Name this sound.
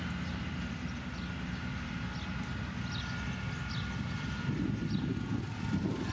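construction machinery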